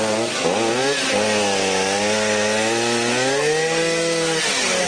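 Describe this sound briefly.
Chainsaw cutting through the base of a wooden maypole to fell it, its engine note wavering up and down as the chain bites into the wood.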